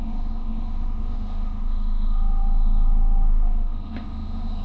Brookwood Rise, Northside, Dublin, Irlande - in the DART going to Howth
Field recording in the DART, Stop Stations, Going to Howth
Recording Gear : Primo EM172 omni (AB) + Mixpre-6
Headphones required